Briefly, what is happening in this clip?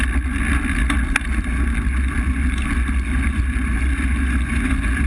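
Steady, loud rumble of a mountain bike riding a gravel and dirt forest trail, heard through a bike-mounted action camera: knobby tyres on gravel, frame rattle and wind buffeting on the microphone.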